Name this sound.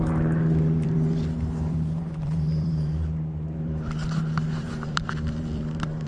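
engine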